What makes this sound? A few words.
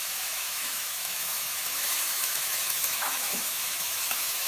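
frying food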